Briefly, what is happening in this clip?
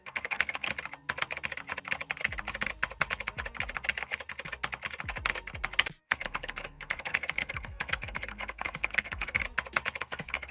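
Fast, continuous typing on a computer keyboard, dense clicking of keys with a few brief pauses.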